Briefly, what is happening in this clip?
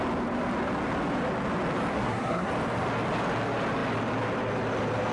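Large military transport helicopter flying low overhead: a steady, loud wash of turbine and rotor noise.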